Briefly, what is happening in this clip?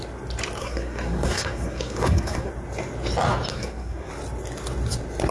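Snack food being crunched and chewed up close in short, irregular bursts.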